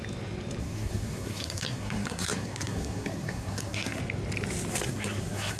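A cat chewing and biting chunks of grilled bonito and chicken: irregular wet, crunchy chewing clicks that start about one and a half seconds in, over a steady low hum.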